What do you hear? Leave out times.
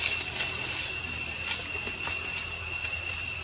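Steady, high-pitched insect drone, two held tones without a break, with a few faint clicks and a low hum beneath.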